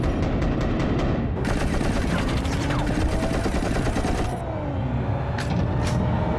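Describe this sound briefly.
Automatic gunfire.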